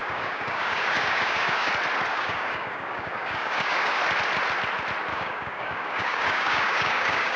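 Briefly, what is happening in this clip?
Audience applauding, the clapping swelling and easing in waves.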